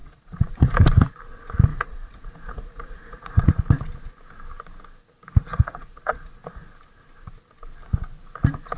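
Irregular knocks and rattles of a bike jolting over rocks and roots on a rough trail, picked up through the mounted camera, with a faint steady hum underneath. The loudest bangs come in clusters about half a second in and near three and a half seconds in, with one more near the end.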